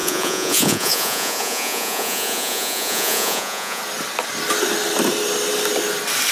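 A steady background hiss, with a few light clicks and knocks of plastic supplement tubs being handled on a kitchen counter.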